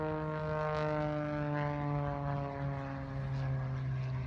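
Propeller engine of a single-engine aerobatic plane running at high power overhead, its pitch falling slowly as the plane passes.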